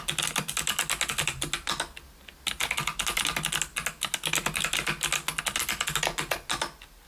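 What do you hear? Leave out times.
Typing on a KBDfans Tofu 65% aluminium keyboard with an aluminium plate, stock NovelKeys x Kailh BOX Heavy Pale Blue clicky switches (60g/80g) and GMK Triumph Adler keycaps.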